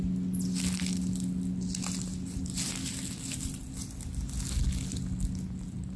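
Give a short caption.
Dry pine needles and fallen leaves rustling and crackling in irregular bursts, over a faint steady low hum.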